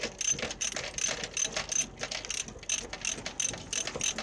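Ratchet chain binder being cranked on a tie-down chain, its pawl clicking sharply about three times a second.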